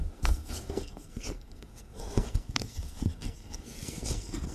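Pages of a picture book being turned and the book handled, with scattered light clicks and rustles; the sharpest click comes right at the start.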